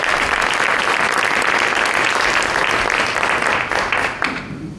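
Audience applauding: many hands clapping in a steady patter that fades away near the end.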